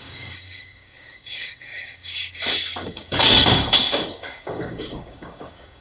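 A door being handled, with a few knocks and rattles and one loud bang about three seconds in.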